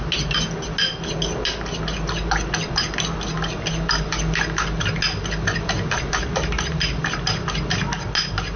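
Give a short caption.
Metal fork beating a raw egg in a small ceramic bowl.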